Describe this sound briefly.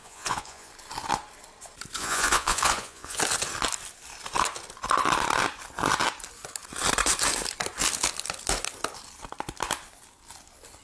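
A slab of crumbly powdery ice being bitten and chewed: dense runs of sharp crackling crunches in several bursts.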